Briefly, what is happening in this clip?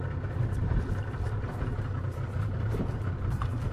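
Boat's outboard engines running at a steady idle, a constant low hum, with a few light clicks from handling as a small fish is unhooked.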